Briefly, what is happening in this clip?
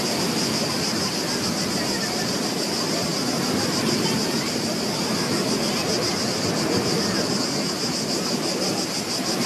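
Beach ambience: waves washing steadily on the shore, with a high, fast-pulsing buzz running over it unchanged throughout.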